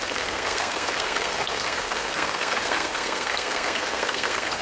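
Water sprinkling from a watering can onto leafy plants: a steady patter of falling drops.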